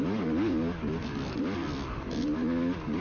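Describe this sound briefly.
Yamaha YZ250X two-stroke dirt bike engine running under the rider.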